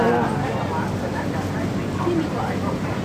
Chakkrawat, Samphan Thawong, Bangkok, Thailand - drone log 10/03/2013
Sanpeng Lane, streetnarket
(zoom h2, build in mic)